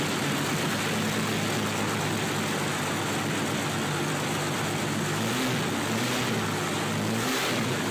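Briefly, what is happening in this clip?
Rolls-Royce Meteor V12 petrol tank engine, a derated Merlin, running on a stand and revving up and back.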